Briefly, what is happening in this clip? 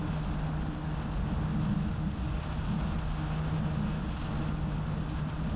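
Steady traffic rumble from the elevated expressway overhead, echoing under the concrete deck, with a constant low hum throughout.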